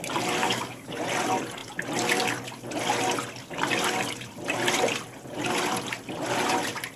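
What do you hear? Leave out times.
Hotpoint HTW240ASKWS top-load washer in its rinse agitation.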